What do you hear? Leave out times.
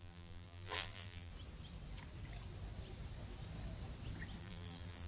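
Steady high-pitched insect chorus, several shrill bands held without a break, over a low rumble.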